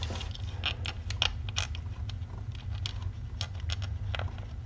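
Small screw being turned by hand with a screwdriver into a 3D-printed plastic enclosure: irregular clicks and scrapes of the bit and screw, over a steady low hum.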